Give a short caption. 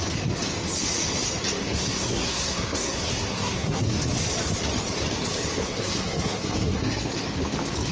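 ICF passenger coaches rolling past close by, their wheels clicking over the rail joints with a continuous rumble.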